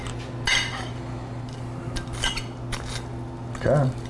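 A metal fork clinking and scraping against a plate while cutting a crispy fried waffle: one sharp clink under a second in, then a few softer clicks.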